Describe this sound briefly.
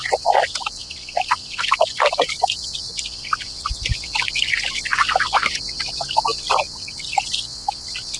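Small waves lapping against a plastic kayak hull: irregular plinks, drips and light slaps of water, over a steady high hiss.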